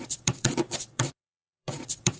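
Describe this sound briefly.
Writing sound.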